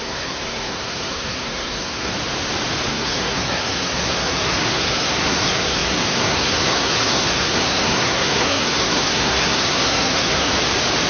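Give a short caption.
Steady, dense rush of falling water from a waterfall.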